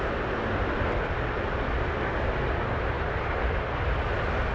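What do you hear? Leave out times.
Steady riding noise of a motorcycle heard from the rider's camera: engine and rushing air mixed with the surrounding motorbike traffic, inside a road underpass tunnel.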